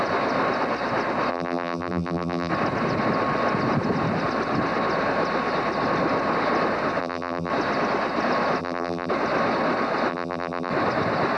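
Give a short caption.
Bell 206 JetRanger helicopter running on the ground with its rotor turning: a steady, dense engine and rotor noise with a steady high turbine whine over it.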